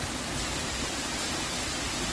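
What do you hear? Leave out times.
Heavy rain pouring down steadily in a strong wind, with gusts blowing it through a porch screen.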